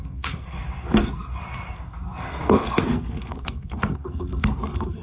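Plastic articulated action figure's joints clicking as it is moved: a few sharp, separate clicks with softer small clicks and handling rustle between.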